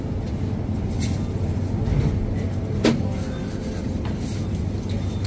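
Supermarket background noise: a steady low hum and rumble, with a few light clicks or knocks, the clearest about three seconds in.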